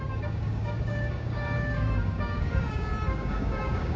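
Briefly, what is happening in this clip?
Bus 'basuri' telolet horn playing a tune of stepped, held notes, over the low rumble of passing vehicles.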